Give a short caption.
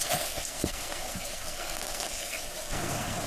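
A river trickling steadily in the background.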